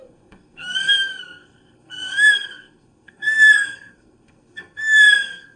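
Cello imitating a cat's meow: four short, high notes, each bending up slightly and falling back, with a brief downward slide just before the first.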